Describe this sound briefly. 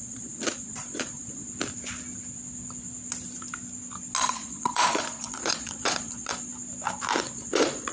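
Half-roasted grey clay being bitten and chewed close to the microphone: an uneven run of sharp, dry crunches and crackles, some much louder than others.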